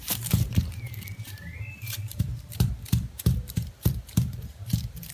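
Quick, irregular rustling taps, about a dozen, from a cat batting and grabbing a feather wand toy on a fabric couch.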